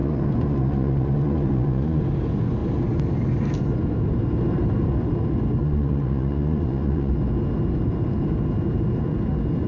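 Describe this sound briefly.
Airbus A220-100's Pratt & Whitney PW1500G geared turbofans at takeoff thrust during the takeoff roll, a loud, steady low roar heard inside the passenger cabin.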